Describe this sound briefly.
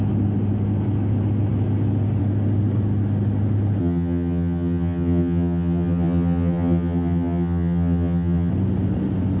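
Cabin drone of a Widerøe Dash 8's turboprop engines and propellers in the climb after take-off, heard from inside the cabin: a steady, loud hum over rushing air.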